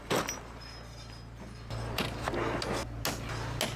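Metal tent pole clicking and knocking as it is handled and fitted into the canvas shelter's clips and sleeve: about six sharp clicks, the louder ones coming in the second half.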